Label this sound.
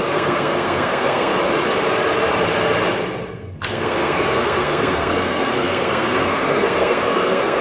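hair dryer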